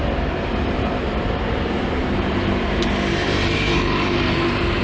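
Road traffic: a motor vehicle passes along the street over a steady low rumble, its sound swelling about two and a half to three and a half seconds in and then easing.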